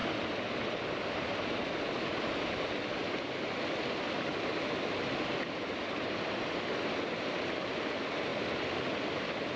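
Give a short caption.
Paddlewheel aerator running in the pond, its paddles churning the water in a steady rushing splash.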